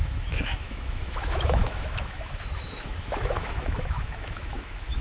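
Outdoor creek-side ambience: wind rumbling on the microphone, three short bursts of splashy scuffing from wading in shallow water, and a few thin, high bird chirps.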